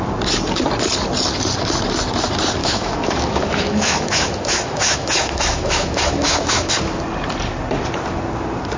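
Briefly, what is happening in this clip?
Hand trigger spray bottle squirting tack solution onto paint protection film.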